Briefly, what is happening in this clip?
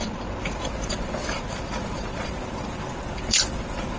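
Close-miked eating sounds: wet chewing, lip smacks and sharp crunchy bites into a crisp fried chicken leg piece.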